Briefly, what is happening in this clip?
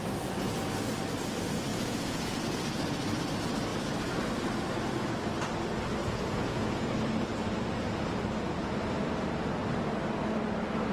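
A long passenger train rolls slowly into the platform.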